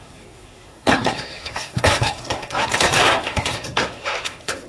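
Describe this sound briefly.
Sheet-steel parts of a computer chassis being unscrewed and lifted out.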